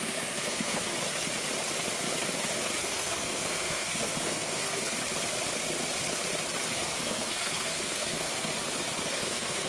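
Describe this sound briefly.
Water pouring from a culvert pipe in a stone wall and plunging down a waterfall: a steady, loud rush of falling water.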